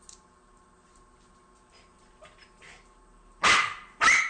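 Small white Spitz puppy barking twice in quick succession, about half a second apart, near the end.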